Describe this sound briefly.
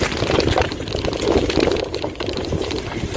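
Mountain bike being ridden over a rough dirt trail: uneven rumble and rattling clicks from the bike, with wind buffeting the microphone.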